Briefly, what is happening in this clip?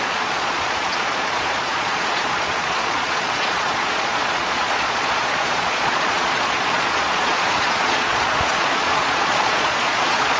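Heavy rain falling steadily.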